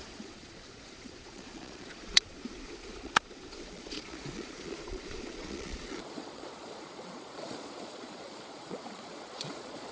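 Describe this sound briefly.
Lake waves washing against a rocky shore with wind.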